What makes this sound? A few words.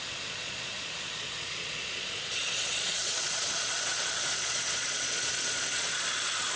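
belt grinder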